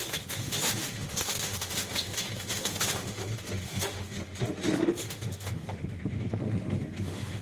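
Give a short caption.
Small boat engine running steadily at a low pitch, with scattered clicks and knocks over it.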